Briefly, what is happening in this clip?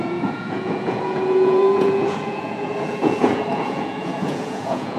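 JR Kyushu 305 series EMU heard from inside a motor car while running under power: the VVVF inverter and permanent-magnet traction motors give a whine of several tones rising slowly together as the train gathers speed.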